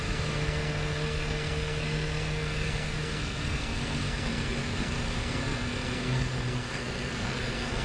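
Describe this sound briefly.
2024 BMW S1000RR's inline-four engine running hard on track, with wind rushing past the microphone.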